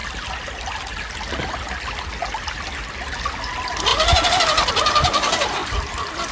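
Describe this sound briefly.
Creek water trickling.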